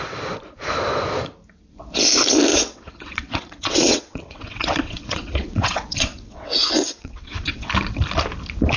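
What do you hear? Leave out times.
Close-miked eating of Chapagetti black bean noodles: wet slurping, chewing and mouth clicks in quick, uneven succession.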